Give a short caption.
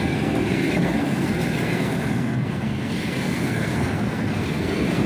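Long loaded freight train of container flatcars and boxcars rolling past close by: a loud, steady rumble and clatter of steel wheels on the rails.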